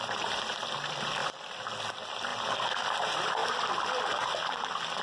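Bass pieces deep-frying in hot oil in a disco pan: a steady sizzle with scattered crackles of bubbling oil.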